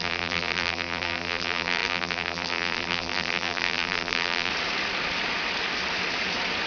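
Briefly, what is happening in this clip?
Heavy rain pouring steadily.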